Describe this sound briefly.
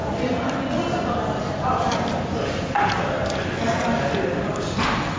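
Indistinct background voices in a fast-food restaurant.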